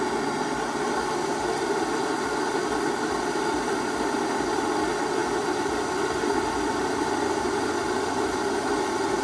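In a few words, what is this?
propane torch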